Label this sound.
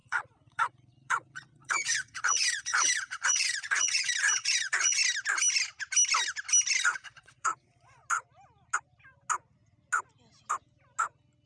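francolin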